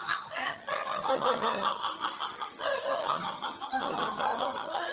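People laughing and chuckling, several voices overlapping, until the sound cuts off abruptly near the end.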